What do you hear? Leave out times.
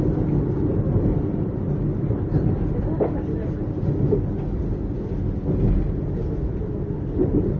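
JR 455-series express-type electric train running along the line: a steady low rumble of wheels and running gear on the rails.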